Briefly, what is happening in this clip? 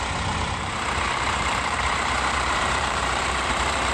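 Isuzu 4HK1-TC four-cylinder turbo diesel idling steadily, heard close at the open engine bay.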